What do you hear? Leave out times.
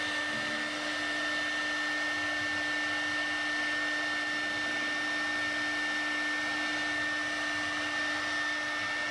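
CNC wood router's spindle running at high speed and engraving into a wood board: a steady high whine and a lower hum over a continuous rushing noise.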